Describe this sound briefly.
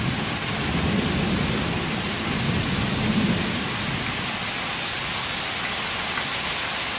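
Heavy rain falling steadily.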